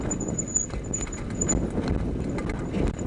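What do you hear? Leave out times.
Hardtail mountain bike descending a dirt forest trail: tyres rumbling over leaves and dirt, with irregular rattling knocks from the bike as it hits bumps.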